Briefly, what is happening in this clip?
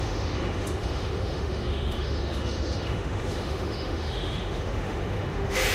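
Station platform ambience.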